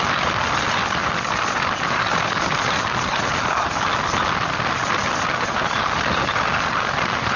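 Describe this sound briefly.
Running noise of a MEMU electric multiple-unit train at speed, heard at an open coach window: a steady rush of wheels on rails and wind.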